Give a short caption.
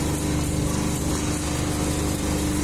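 A large engine-driven machine running steadily.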